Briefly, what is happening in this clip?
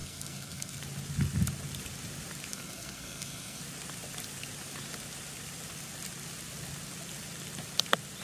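Scandi-ground carving knife biting into a green stick, cutting notches for a beaver-chew cut.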